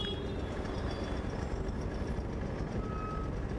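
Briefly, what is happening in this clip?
Motorcycle ride through city traffic: a loud, steady rush of wind and engine noise.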